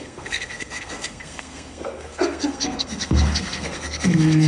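Light scratching and rustling in quick little ticks, then a single thump about three seconds in.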